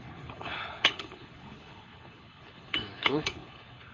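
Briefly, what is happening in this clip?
Sharp metallic clinks and taps of a hand tool on the screws of a Bajaj CT 100 motorcycle engine's aluminium crankcase as the case screws are tightened and checked, scattered irregularly.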